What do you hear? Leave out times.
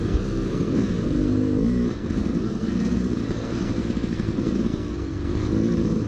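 Dirt bike engine heard from on board while riding a twisty trail, revving up and dropping back again and again, with a few brief throttle-offs.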